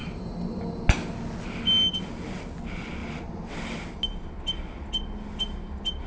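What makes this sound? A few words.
hum and beeps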